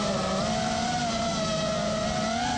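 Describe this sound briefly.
FPV quadcopter's motors whining, the pitch rising and falling with the throttle.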